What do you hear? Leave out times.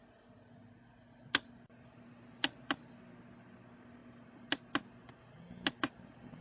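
Button on an XTAR VC2L battery charger pressed over and over: about twenty sharp plastic clicks at uneven intervals.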